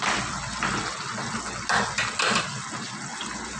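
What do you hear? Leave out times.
Tomato sauce with minced chicken simmering in a wok: a steady bubbling hiss over a low hum, broken by occasional short pops.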